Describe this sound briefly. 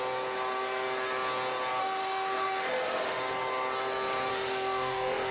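Gas-powered handheld leaf blower running steadily at one constant engine pitch, blowing air across deck boards.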